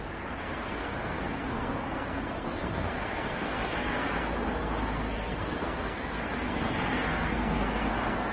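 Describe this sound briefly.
Hakodate city tram car 9602, a 9600-series low-floor car, rolling slowly over curved depot track with a steady rumble.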